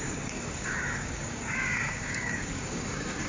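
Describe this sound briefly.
An animal calling several times in short arched calls, over a faint steady background.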